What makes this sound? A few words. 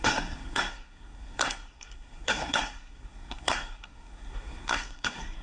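pistol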